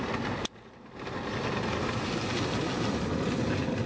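Engineless soap box gravity car rolling down an asphalt road toward the camera, a steady rushing noise of wheels on tarmac that swells after a brief drop-out, with no engine note.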